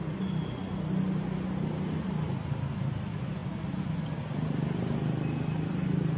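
Insects chirping in a steady rhythm of about three chirps a second over a constant low motor hum, with a couple of brief high whistles near the start.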